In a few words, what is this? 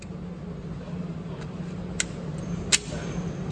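pistol handling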